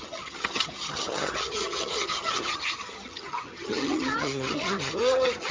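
Fast, rhythmic scraping strokes through the first half, with people's voices talking over them in the second half.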